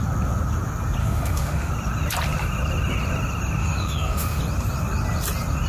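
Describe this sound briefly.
Outdoor ambience: a steady low rumble like wind on the microphone, with faint short falling chirps and a few sharp clicks scattered through.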